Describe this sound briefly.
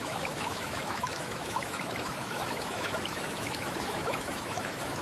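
Stream water flowing steadily, a continuous trickling and splashing.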